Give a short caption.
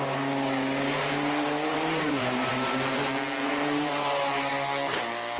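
Small classic Fiat 500 race car's engine running hard at high revs through a slalom.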